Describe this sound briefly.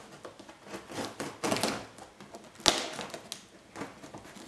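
Hands working on a cardboard parcel sealed with plastic packing tape: irregular taps, clicks and scratches of fingers on cardboard and tape.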